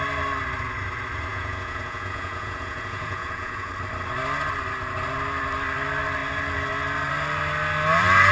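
2002 Arctic Cat ZR 800's two-stroke twin engine running at cruising speed, easing slightly, then picking up about four and a half seconds in. Near the end it revs up sharply and gets much louder as the sled accelerates.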